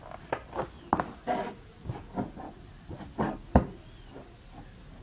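Embroidery needle and thread being pulled through fabric stretched taut in an embroidery hoop: a string of short, faint scratches and pops, the sharpest about three and a half seconds in.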